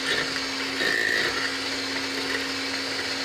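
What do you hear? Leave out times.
Electric hand mixer switched on.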